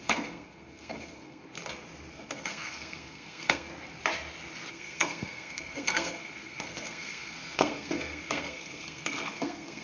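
Steel spoon stirring thick semolina and sugar in a stainless steel pan, with irregular scrapes and knocks of metal on metal, as the sugar is worked into the cooked rava kesari. A faint steady hiss runs underneath.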